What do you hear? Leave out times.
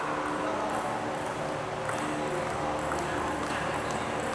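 Table tennis balls clicking on tables and bats in scattered, irregular ticks.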